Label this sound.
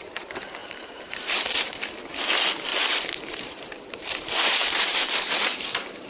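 dry leaves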